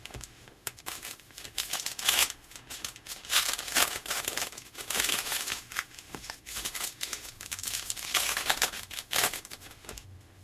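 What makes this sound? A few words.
card pack wrapper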